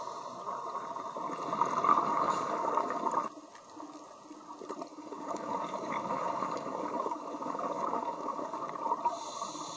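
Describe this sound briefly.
Underwater sound of a scuba diver breathing on a regulator.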